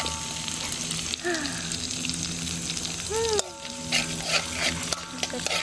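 Chili and spice paste sizzling in hot oil in an aluminium wok, stirred and scraped with a metal spatula: a steady sizzle broken by repeated short scrapes of metal on the pan.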